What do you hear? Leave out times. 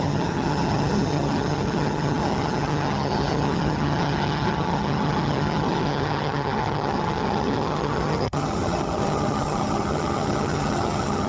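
Jet airliner engine noise, loud and steady.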